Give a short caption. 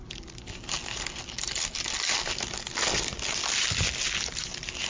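Foil wrappers of Panini Illusions football card packs crinkling and tearing as packs are ripped open and handled.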